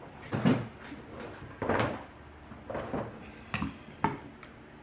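Utensils knocking and scraping against bowls and dishes during a meal of sujebi soup: a series of short clatters and clinks about a second apart.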